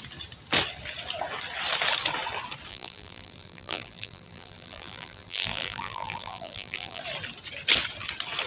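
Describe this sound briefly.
Machete strikes splitting and trimming oil palm frond stalks: about ten sharp, irregular cracks, the loudest sounds here. Under them runs a steady, high-pitched insect drone.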